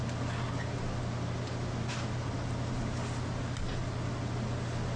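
Steady low machine hum, with a brief scrape about two seconds in and a sharp knock a little before four seconds.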